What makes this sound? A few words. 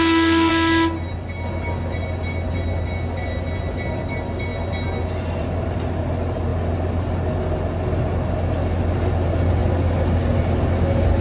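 train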